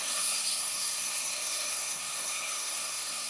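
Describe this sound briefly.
Electric Blade SR radio-controlled helicopter in flight, its motor and rotor giving a steady high whine.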